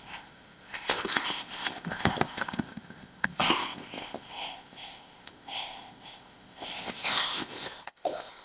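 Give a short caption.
Irregular rustling, scraping and small knocks of handling and movement around a car's footwell.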